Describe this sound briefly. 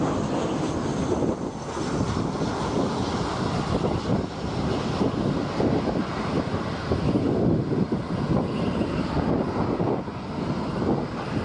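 Boeing 787 jet engines running at taxi power, a steady rumble with a faint high whine over it.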